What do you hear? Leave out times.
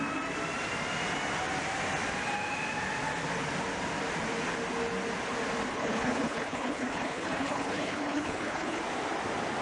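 Rubber-tyred Montreal metro trains: an MR-73 pulling out.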